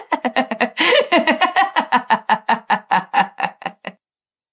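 A man's voice laughing in a fast, even run of short "ha" bursts, about six a second, that fades and stops about four seconds in.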